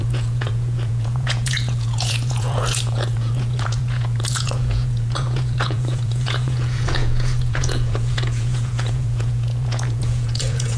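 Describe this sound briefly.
Close-up mouth sounds of eating loaded crinkle-cut fries with melted cheese and chicken: biting and chewing with many small wet clicks and smacks. A steady low hum sits underneath.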